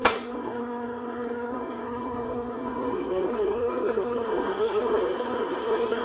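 Electric stand mixer running steadily, its beater churning thick peanut butter frosting in a glass bowl, with a steady motor hum. A single sharp click sounds about a third of half a second in.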